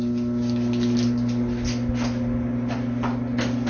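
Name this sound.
microwave oven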